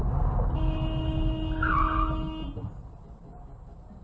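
A car horn held steadily for about two seconds over the engine and road rumble heard from inside a moving car, with a short shrill squeal near the end of the horn, the loudest moment. The rumble fades after about three seconds.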